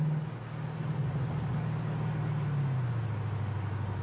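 The 6.2-litre V8 of a 2009 Mercedes-Benz C63 AMG with an Innotech Performance Exhaust, heard from inside the cabin while driving at steady revs. About three seconds in, the revs fall and the engine note drops to a lower pitch, under steady road noise.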